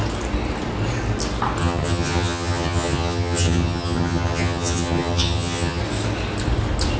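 Close-up eating sounds: chewing and lip smacks with scattered wet clicks, and fingers squishing and mixing rice with mutton curry on plates, over a low steady hum.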